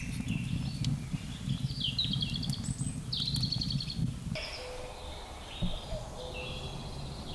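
Forest birds singing: many short chirps and whistled phrases. For the first half a low crackle of a small wood fire runs underneath, then drops away.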